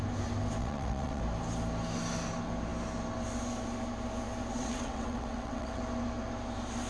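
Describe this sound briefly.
Steady mechanical room hum with a few held tones, like an air conditioner or fan running.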